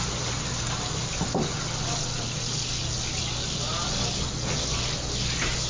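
Water spraying from a sink faucet's spray head onto a plastic cutting board as it is rinsed off, a steady hiss. One sharp knock sounds about one and a half seconds in.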